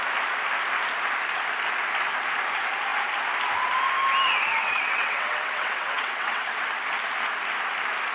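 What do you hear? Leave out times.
Large audience applauding steadily, starting right away and holding throughout.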